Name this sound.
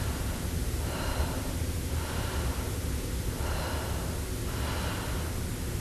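breathing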